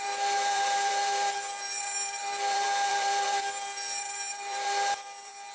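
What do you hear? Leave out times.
Table saw running with its blade set shallow, cutting repeated passes through an MDF board to form a slot.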